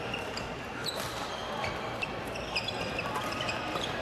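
Badminton doubles rally: sharp racket hits on the shuttlecock and sneakers squeaking in short chirps on the court floor, over the general hubbub of a large gym hall with other courts in play.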